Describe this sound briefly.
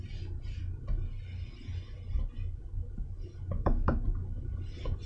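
Stylus of an XP-Pen Artist 15.6 Pro pen display tapping and stroking on the screen: light clicks in small clusters of two or three.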